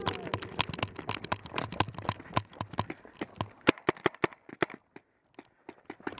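Quick, irregular footsteps and knocks, several a second, as a player moves along a dirt trench, with gear jostling against the camera; they thin out briefly past the middle and pick up again near the end.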